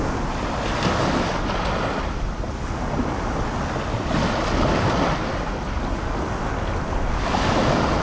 淡水榕堤, Tamsui District, New Taipei City - Tide
At the quayside, Tide
Binaural recordings
Sony PCM D50 + Soundman OKM II
New Taipei City, Taiwan